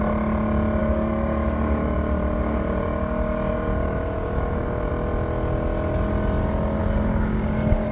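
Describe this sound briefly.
Premium Levella mini-split outdoor unit running.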